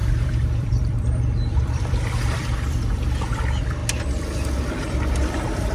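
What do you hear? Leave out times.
Breeze blowing through the open van and rumbling on the microphone.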